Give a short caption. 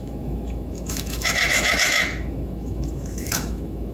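Knife sawing back and forth through romaine lettuce against a glass cutting board.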